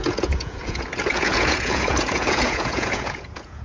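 Die-cast metal toy cars clattering against each other and a plastic tub as one is dropped in and the pile shifts: a quick run of clinks and rattles that dies away about three and a half seconds in.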